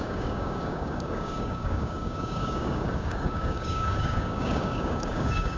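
Gusty wind buffeting the microphone, a steady low rumble, with a faint steady high whine running under it from about half a second in.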